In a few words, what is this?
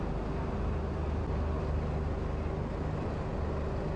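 boat engine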